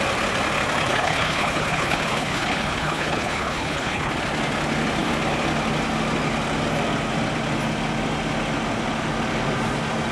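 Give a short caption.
Diesel engine of a fire department water tender running as the heavy truck moves off.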